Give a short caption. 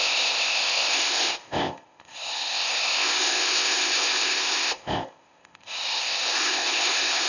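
Ryobi cordless drill with a small bit running in short bursts, drilling into the aluminium of a sheared, threaded mirror mount on a brake fluid reservoir.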